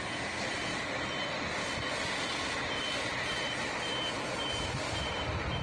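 A vehicle's reversing alarm beeping steadily a little under twice a second, growing louder in the second half, over steady background noise.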